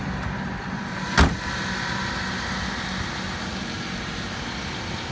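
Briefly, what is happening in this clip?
Mitsubishi Minicab kei truck's engine idling steadily.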